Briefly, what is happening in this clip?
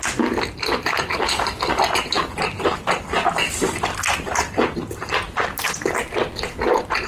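Close-miked eating sounds: a person biting and chewing food, with many irregular wet crunches and clicks.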